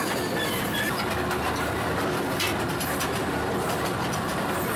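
Steady, loud, low-pitched running noise of a moving vehicle.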